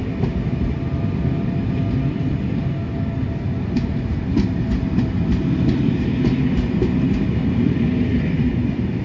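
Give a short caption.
SNCF Corail passenger coaches of an Intercités train rolling past along the platform with a steady rumble, the wheels clicking over the rail joints at irregular intervals.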